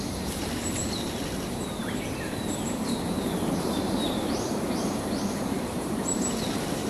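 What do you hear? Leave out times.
Birds calling: repeated short, high, thin notes that slide downward, in small runs, over a steady low background rumble.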